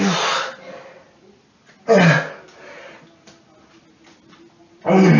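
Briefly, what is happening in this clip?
A man's forceful exhalations during a walkout-to-push-up exercise.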